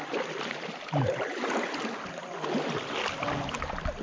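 A paddle working the water beside an inflatable canoe: splashing and water noise from the strokes, with a brief voice about a second in.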